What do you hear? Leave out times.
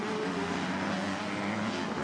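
85cc two-stroke motocross bikes racing, their engines revving up and down as they ride through the turns, with several engine pitches overlapping.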